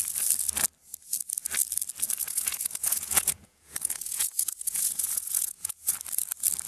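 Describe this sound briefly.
Hundreds of 10 mm neodymium magnet balls clicking and rattling as they are handled and snap against one another in a continuous dense clatter, with a few short pauses.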